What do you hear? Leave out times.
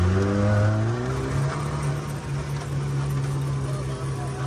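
Off-road vehicle engine revving hard under acceleration.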